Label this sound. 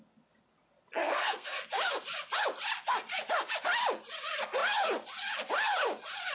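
zipper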